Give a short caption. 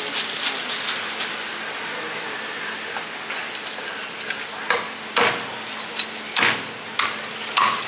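A cleaver chopping a cooked duck on a wooden chopping block.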